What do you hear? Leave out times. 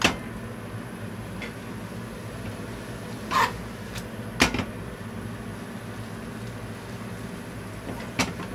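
Spaghetti and clams simmering in broth in a metal frying pan, a steady faint bubbling, with kitchen tongs clacking against the pan as the pasta is stirred. The knocks come now and then, with a quick run of louder ones late on.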